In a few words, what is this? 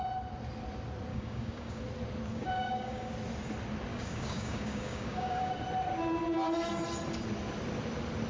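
train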